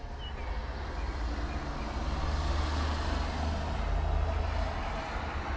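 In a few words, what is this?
vehicle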